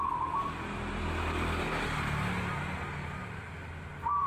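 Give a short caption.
Zebra doves (perkutut) cooing.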